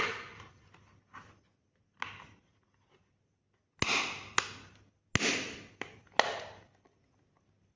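A hard plastic case being handled and snapped, giving about eight sharp plastic clicks and clacks, most of them close together in the second half.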